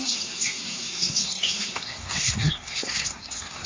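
Two Cavalier King Charles spaniels walking on leashes over gravel and grass: scattered light clicks and rustles of paws, collar tags and footsteps, with a low thump a little past halfway.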